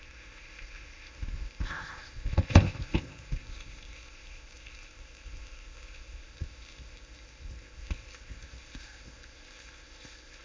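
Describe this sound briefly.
Water rushing and splashing along the hull of a sailing kayak under way in light chop, with three louder bouts of slapping as waves hit the hull and outrigger float.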